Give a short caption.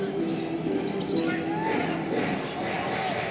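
A basketball being dribbled on a hardwood court with short sneaker squeaks, ringing in a large hall.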